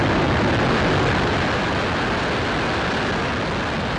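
Falcon 9 rocket's nine Merlin first-stage engines firing at liftoff: a steady, dense rumble that eases slightly in level toward the end.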